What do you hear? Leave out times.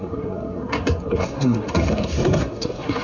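Handling noise from a plastic reverse osmosis filter unit and its plastic tubing being shifted into place in a cabinet.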